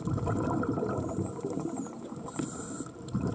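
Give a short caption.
Scuba diver breathing through a regulator underwater.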